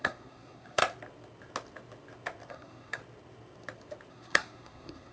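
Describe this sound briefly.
Irregular hard plastic clicks and clacks from a Paw Hide puzzle toy as a poodle puppy noses and paws at its lids.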